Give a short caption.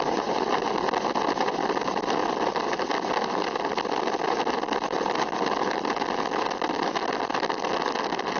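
Steady in-flight noise heard from on board a gyrocopter, a dense even rush of airflow and aircraft noise that holds at one level throughout.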